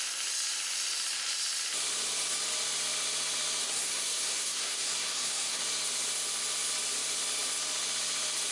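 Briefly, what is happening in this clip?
Belt grinder running while a metal sword pommel is ground against its abrasive belt: a steady loud hiss.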